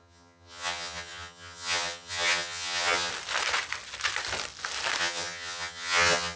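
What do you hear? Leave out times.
Plastic courier mailer and bubble wrap crinkling and rustling in irregular bursts as a parcel is unwrapped by hand.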